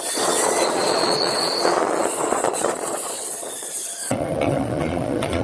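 Zipline ride: a steady rushing hiss of the trolley running along the cable, with a faint rising whine near the start. About four seconds in it cuts to a lower, rumbling sound.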